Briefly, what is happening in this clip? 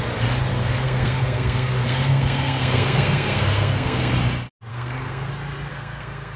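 Off-road 4x4 engine running and revving unevenly, its pitch rising and falling again and again.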